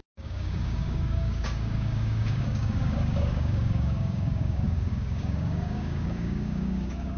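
Motorcycle engine running steadily with a low hum. The sound briefly cuts out to silence about half a second in.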